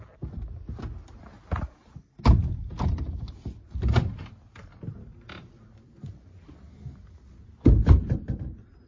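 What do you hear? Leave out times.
A house's exterior door being opened and shut, with footsteps and a series of knocks and thuds.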